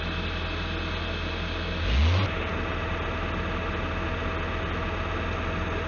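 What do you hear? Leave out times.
Engine of construction machinery running steadily, a constant low hum.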